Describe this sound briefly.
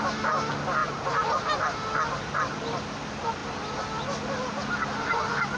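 Waterfowl calling.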